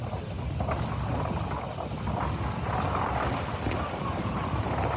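1916 Peerless steam traction engine running as it drives past: a steady low rumble from the engine and its gearing, with one sharp knock about four seconds in.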